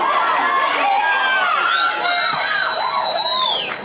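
Players shouting on a football pitch, then a referee's whistle blown in one long, steady blast starting about two seconds in and lasting nearly two seconds.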